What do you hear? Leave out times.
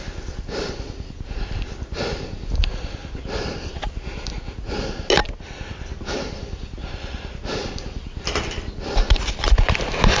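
A person breathing hard through the nose in regular puffs while walking.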